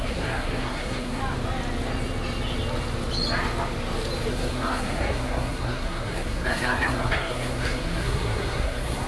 Huaide St., Nantun Dist., Taichung City - Old community
Bird call, Outside the market building, Traffic sound, Old community, Binaural recordings, Sony PCM D100+ Soundman OKM II